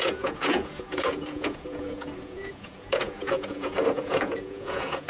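Irregular clicks and knocks of metal fittings being handled as the cap is worked off a heating-system dirt filter housing, with a few sharper knocks. Behind them, a faint hum of steady tones comes and goes.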